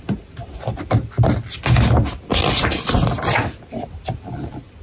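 Paper rustling as a book page is turned and smoothed flat by hand: a few soft taps and clicks, then a louder sweep of rustling about two seconds in that lasts over a second.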